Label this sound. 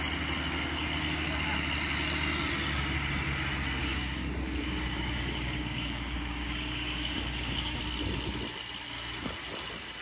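truck engine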